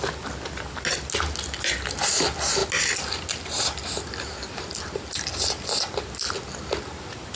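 Close-miked chewing of spicy gilo chatpate: irregular soft crunches and wet mouth sounds, with light clicks of a spoon on the plate.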